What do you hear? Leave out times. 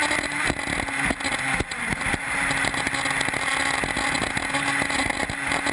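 1/8-scale Intech BR-5 nitro buggy's small glow engine running at high revs, heard from a camera mounted on the car.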